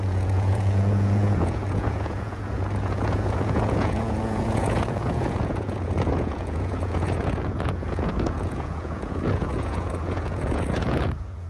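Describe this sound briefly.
Car engine and road noise heard from inside the cabin while driving, the engine note rising and falling several times as the car speeds up and slows.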